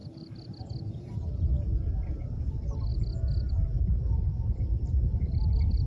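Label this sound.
cricket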